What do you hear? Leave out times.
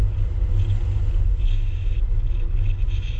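A car driving along a road, heard as a steady low rumble of wind buffeting and road noise on a car-mounted GoPro's microphone.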